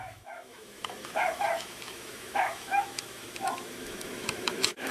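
A dog barking in several short barks, with a few sharp clicks near the end.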